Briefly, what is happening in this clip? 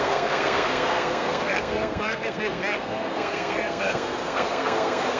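Dirt-track race car engines running steadily as the cars circle the track, with people's voices heard over them at times.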